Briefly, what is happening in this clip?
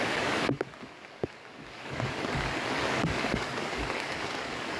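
Steady rain falling on rainforest foliage, with scattered louder drops ticking.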